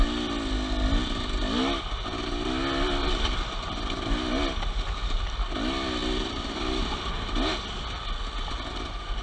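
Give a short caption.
Dirt bike engine under way on a rough trail, its pitch rising and falling again and again as the throttle is opened and closed, with clatter from the bike over the bumps.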